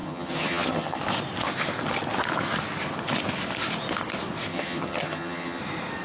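Paper pages of a booklet rustling and crinkling as they are turned and handled: a string of irregular soft crackles and ticks.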